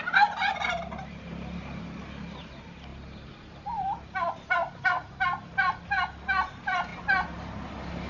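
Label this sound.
turkey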